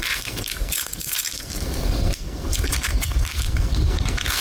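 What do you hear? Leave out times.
Plastic wrapper of an individual Cadbury Chocobakes cookie pack crinkling and crackling as it is handled and torn open by hand.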